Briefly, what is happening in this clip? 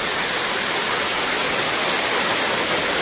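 Sea waves breaking and washing up a beach: a continuous rushing surf that swells and eases slowly.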